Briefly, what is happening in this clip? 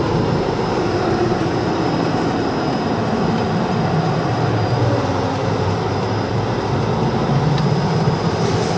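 Steady engine and tyre road noise inside the cabin of a moving car, an even rumble with no change in pace.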